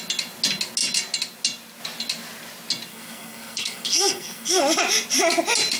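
Ten-month-old baby babbling in a run of short rising-and-falling sounds about three and a half seconds in, after a few light taps and knocks.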